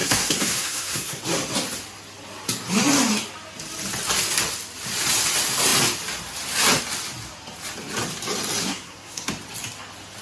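Plastic stretch wrap on a cardboard box being slit with a utility knife and pulled away, rustling and tearing in irregular bursts.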